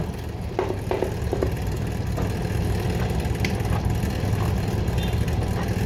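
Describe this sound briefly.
A steady low hum like a running motor, with a few light knocks and scrapes from a plastic mixing bowl as chocolate cake batter is emptied into a cake pan.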